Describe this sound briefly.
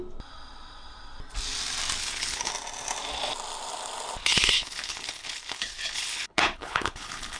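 A run of kitchen sounds: a knife stroked quickly against a honing steel, stretches of food frying and sizzling, a garlic press squeezing, and clinks of utensils and dishes.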